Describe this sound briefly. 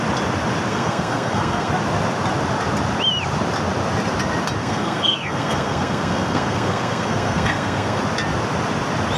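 Mountain stream rushing over boulders, a steady loud rush of white water. Four short high whistles, each falling in pitch, sound over it at intervals.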